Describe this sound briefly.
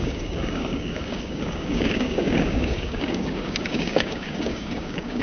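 Mountain bike ridden over a rough trail: tyres rumbling on the ground, with a few sharp rattles or knocks from the bike.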